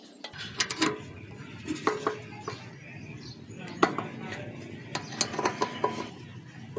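Screwdriver turning and seating Phillips-head screws in a painted sheet-metal panel: scattered small metallic clicks and scrapes, the sharpest a little under four seconds in.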